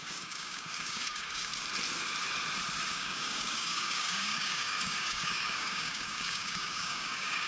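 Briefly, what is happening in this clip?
Rushing air and the hiss of skis on snow during a fast downhill ski run, with wind on the microphone.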